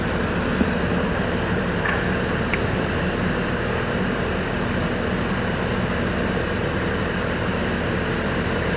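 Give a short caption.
Steady rumble of city traffic and construction-site machinery.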